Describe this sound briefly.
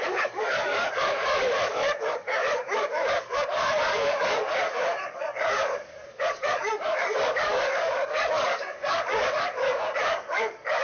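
A pack of street dogs barking and yelping at one another, many at once and almost without pause, in a territorial standoff between two groups.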